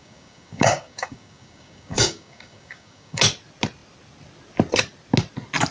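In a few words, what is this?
slime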